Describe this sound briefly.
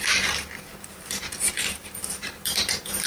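Scissors cutting through folded invitation card, a few faint snips with quiet handling of the card between.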